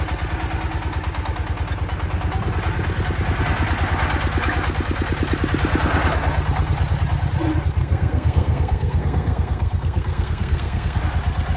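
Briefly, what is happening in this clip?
Loaded công nông three-wheeled dump truck's single-cylinder diesel engine chugging under load as it drives over soft ground, with the revs swelling now and then.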